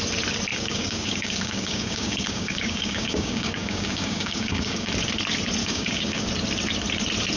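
Spice-marinated fish frying in hot oil in a pan with garlic and curry leaves: a steady sizzle with many small crackles and pops.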